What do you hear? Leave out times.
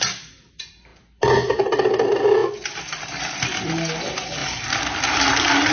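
Ice cubes poured from a pitcher into tall glass vases, clattering loudly in two separate pours.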